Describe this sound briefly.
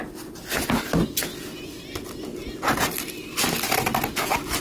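A calculator's cardboard retail box and packaging being opened by hand.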